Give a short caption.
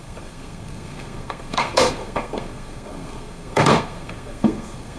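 Objects being handled on a table: a series of separate sharp clicks and knocks.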